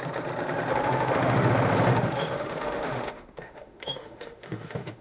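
Domestic electric sewing machine running fast, stitching through an elastic waistband casing, stopping about three seconds in. A few light clicks and knocks follow as the machine and fabric are handled.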